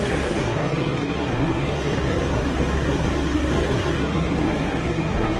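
Heavy engine running steadily at a constant speed, a loud, even drone with a low hum.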